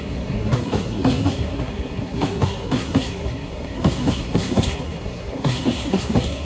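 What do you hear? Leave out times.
Freight train hauled by a JR Freight EH200 electric locomotive running past: a steady rumble with repeated clusters of clicks as the wagon wheels cross rail joints.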